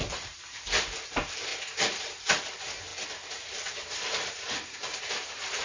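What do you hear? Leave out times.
Ground turkey and sliced onion frying in a sauté pan: a soft sizzle full of small crackles.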